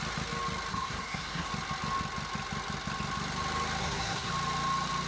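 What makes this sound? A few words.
generator engine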